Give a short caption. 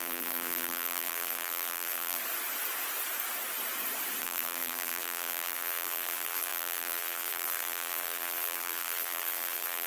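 Steady storm rain falling, an unbroken hiss with a few sharp ticks of drops.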